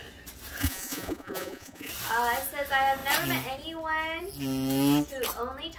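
Voices speaking, not made out as words, with a rustle of paper and tissue from a gift bag in the first two seconds.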